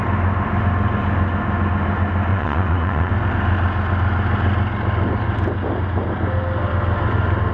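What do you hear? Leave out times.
Canadian Pacific diesel freight locomotives running close by, a steady loud low engine drone.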